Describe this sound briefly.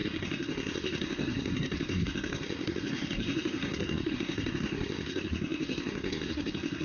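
A small engine running steadily off-screen, with a fast, even pulse, and a few soft low thumps.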